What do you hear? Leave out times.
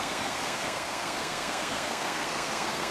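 Creek water rushing through boulder rapids and small cascades: a steady, even rush of white water.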